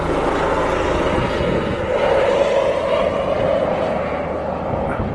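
Tour helicopter flying low overhead, a steady rotor and turbine noise that is loudest about halfway through and eases slightly near the end.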